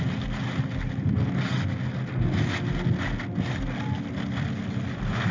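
Wind buffeting the microphone over a steady low machinery hum, with brief crinkles of the clear plastic EEBD hood as it is pulled down over a man's head.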